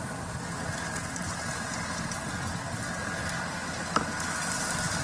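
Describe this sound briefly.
McCormick MC105 tractor's engine running steadily as it pulls a hay tedder across the field.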